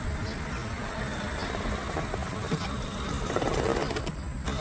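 Electric motor and gears of an FMS FJ40 Land Cruiser RC scale crawler running as it crawls through grass and dead leaves.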